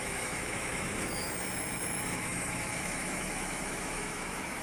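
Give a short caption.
Coaches passing in slow traffic with steady engine and road noise.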